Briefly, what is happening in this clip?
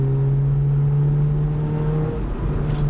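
Competition car's engine heard from inside its stripped, roll-caged cabin, driven flat out.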